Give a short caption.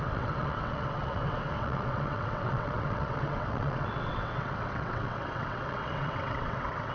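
Motorcycle riding in traffic, picked up by an action camera's internal microphone: steady engine and wind-and-road noise.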